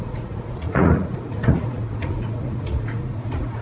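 A single thump about a second in, then a softer one, with faint scattered ticks over a low steady hum.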